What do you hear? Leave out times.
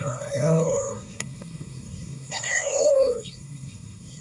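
Stray tortoiseshell cat meowing.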